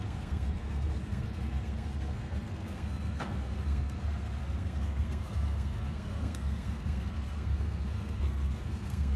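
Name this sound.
ambient noise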